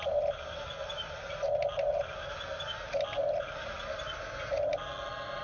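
Electric drive motors of a Huina 1569 RC toy bulldozer whining as it pushes through sand, surging louder in short spurts about every second and a half.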